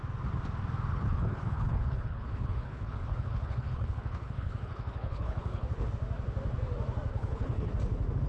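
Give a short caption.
Steady low rumble of road vehicle noise.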